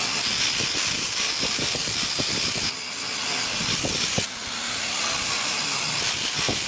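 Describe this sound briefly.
Electric angle grinder with a sanding disc sanding across a wooden inlay panel: a steady high whir mixed with scratchy rubbing of abrasive on wood, broken by a few abrupt changes.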